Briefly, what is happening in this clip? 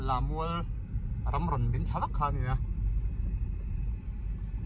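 Steady low rumble of a car in motion, heard from inside the cabin, with people talking over it for most of the time.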